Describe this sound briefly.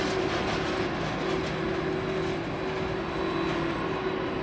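Boeing 747 freighter's jet engines running at low power with a steady whine over the rush as the jet rolls on the runway.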